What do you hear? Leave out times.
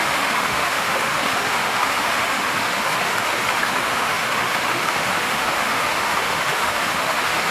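Clear spring-fed stream water spilling over a small ledge and splashing into a shallow pool: a steady, unbroken rush of falling and running water.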